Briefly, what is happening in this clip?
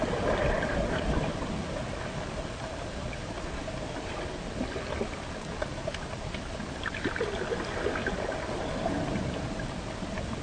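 Underwater water movement heard muffled through a GoPro's waterproof housing.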